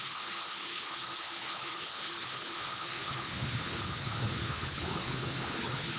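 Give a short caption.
Steady downpour of rain splashing on wet concrete, puddles and lawn, an even hiss throughout.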